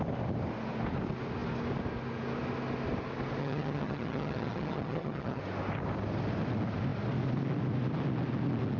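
Detroit Diesel engine of an old Ford truck running as the truck drives, with heavy wind rush on the microphone. The steady engine hum comes through more clearly near the end.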